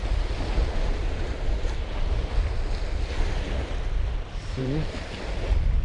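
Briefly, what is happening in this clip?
Wind buffeting the microphone in a steady low rumble, over the wash of small waves on the shore.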